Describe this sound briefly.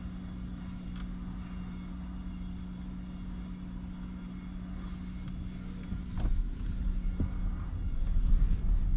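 Electric motor of a Nissan X-Trail's panoramic sunroof running with a steady hum inside the cabin.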